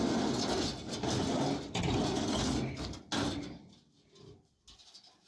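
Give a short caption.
A stiff sheet dragged and scraped across a pickup truck's tailgate and bed.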